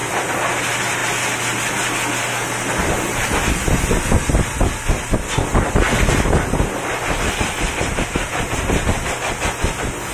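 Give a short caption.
Pet grooming dryer blowing a steady rush of air from its hose nozzle onto a wet cat's fur, with a low hum underneath. The rush swells and eases as the nozzle moves over the coat.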